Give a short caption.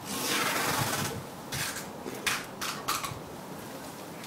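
A cat's claws scraping and gripping tree bark with leaves rustling as it climbs.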